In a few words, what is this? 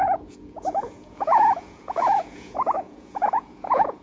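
guinea pig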